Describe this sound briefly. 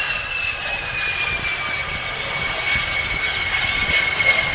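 Mitsubishi F-2 fighter's single F110 turbofan engine on landing.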